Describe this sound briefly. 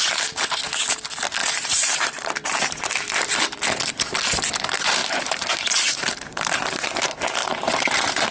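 Foil wrapper of a Topps jumbo pack of baseball cards being torn open and crinkled by hand.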